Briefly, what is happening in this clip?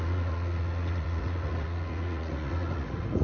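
Car engine running with tyre and road noise, heard from inside the cabin as a steady low hum while driving along a dirt track.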